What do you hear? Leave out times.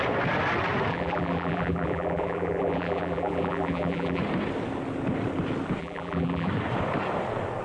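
Dense, continuous battle noise.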